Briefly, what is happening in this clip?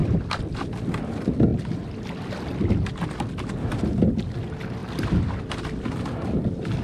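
Rowing boat under way.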